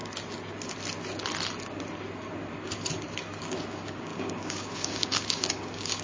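Crinkling and rustling of a newspaper-and-clear-plastic coin packet being handled and turned over in the hands, with irregular crackles throughout.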